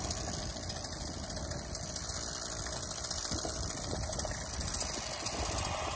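Small gas engine idling, growing louder near the end, over a low rumble.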